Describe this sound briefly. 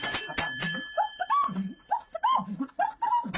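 A small bell rung rapidly and continuously.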